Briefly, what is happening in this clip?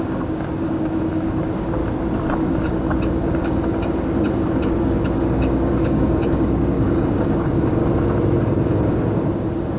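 Semi-truck diesel engine droning steadily under load, with road and wind noise, heard inside the cab.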